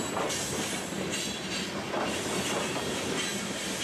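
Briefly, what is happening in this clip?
Train cars rolling past on steel rails: a loud, steady clatter of wheels over the track with many short clicks, and wheel squeal above it.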